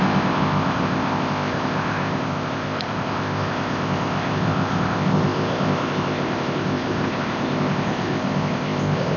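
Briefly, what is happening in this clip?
Steady road traffic noise: a continuous low hum and rush of passing vehicles, with no breaks.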